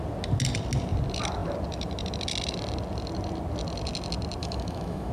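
Two sharp clicks about half a second in, then 18 mm Czech glass ammonite beads sliding and rattling inside a small clear plastic box as it is picked up and tilted.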